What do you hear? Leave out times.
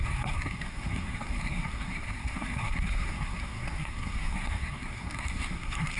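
Mountain bike running fast down a dirt singletrack: steady tyre rumble and wind on the microphone, with occasional sharp knocks as the bike hits bumps.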